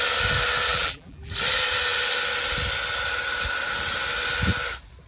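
Makita DUH601 18V cordless hedge trimmer running as it cuts a leafy shrub, a steady whine with a high hum. It stops for about half a second early on, starts again, and cuts off about a second before the end.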